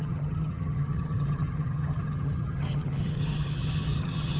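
A 9.9 hp kicker outboard motor running steadily at low trolling speed, a constant low hum. About two and a half seconds in, a high hiss joins it.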